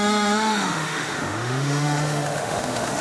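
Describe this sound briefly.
Two-stroke chainsaw revving up and back down several times.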